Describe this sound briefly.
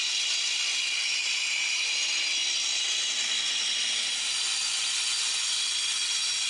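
Angle grinder with a cutting disc running steadily as it cuts through mortar and soft concrete around the bricks, a continuous high whine and grinding hiss.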